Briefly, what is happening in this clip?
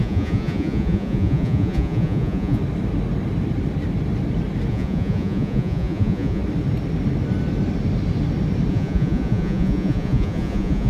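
Steady low rumble of an airliner cabin during final approach, the jet engines and rushing air heard from inside, with a faint steady high whine over it.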